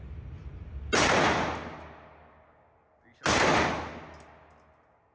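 Glock pistol fired twice, about two and a half seconds apart; each shot cracks sharply and its echo fades away over about a second.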